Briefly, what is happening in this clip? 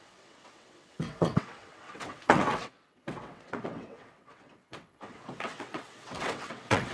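An old wooden Japanese cabinet being handled and shifted: a long run of irregular wooden knocks, clunks and thuds, several of them loud, with short pauses between.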